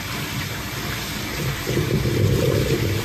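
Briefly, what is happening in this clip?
Tap water running into a stainless steel bowl of fresh basil leaves as hands swish and rinse them in the kitchen sink.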